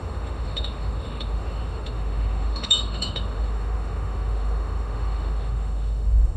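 An amber glass bottle clinks three or four times in quick succession about two and a half seconds in, each clink ringing briefly, as it falls to the ground. A few faint high ticks come before it, a steady low rumble runs underneath, and a low thump comes near the end.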